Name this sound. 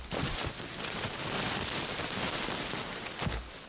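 footsteps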